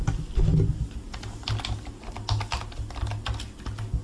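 Typing on a computer keyboard: a quiet run of light, irregularly spaced key clicks as a short name is typed in.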